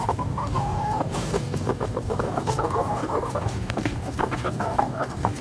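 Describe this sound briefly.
Chickens clucking quietly as they feed, a run of short calls from a flock of hens and a rooster.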